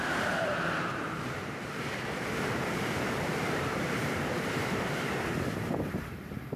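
An Amtrak passenger train led by an ACS-64 electric locomotive rushes through the station at speed without stopping, making a loud, steady rush of wheels and air. Near the end, as the last car clears, the sound breaks into choppy gusts.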